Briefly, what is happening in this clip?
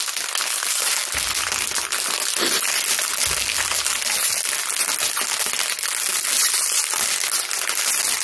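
Small plastic bags of diamond-painting drills crinkling as they are handled and laid down one after another.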